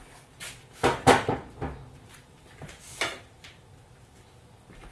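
A series of knocks and clunks as a wooden cutting board and kitchen things are handled and set down on a stovetop, the loudest about a second in, with a shorter scrape around three seconds.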